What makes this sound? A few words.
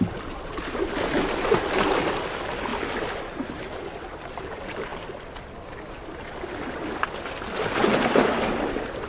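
sea waves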